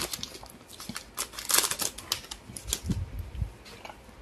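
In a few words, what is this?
card pack wrapper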